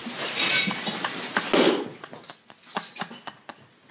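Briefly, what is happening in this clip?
Hard objects clinking and clattering.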